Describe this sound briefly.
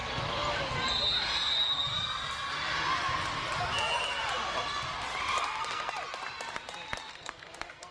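A volleyball being bounced and struck during play on a gym court, heard over steady spectator chatter in a large hall.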